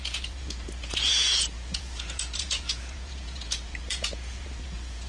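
Computer keyboard being typed on: irregular, scattered key clicks as a web address is entered. A short hiss comes about one and a half seconds in.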